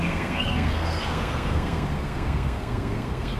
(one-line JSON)
{"title": "Downtown, Le Havre, France - Place de l'hötel de ville le havre", "date": "2014-03-02 18:00:00", "latitude": "49.49", "longitude": "0.11", "altitude": "9", "timezone": "Europe/Paris"}